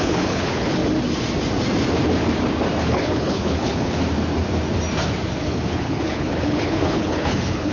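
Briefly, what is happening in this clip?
Autorack freight cars rolling past close by: steady rumble of steel wheels on the rails.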